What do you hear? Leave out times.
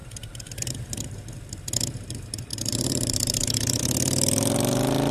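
Motorcycle engine heard from the rider's seat.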